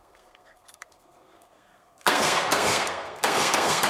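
Two revolver shots about a second apart, each a sharp report followed by a long echo. The revolver is firing after being dunked in muddy water.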